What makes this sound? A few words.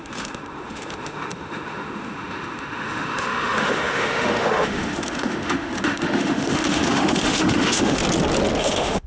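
SUV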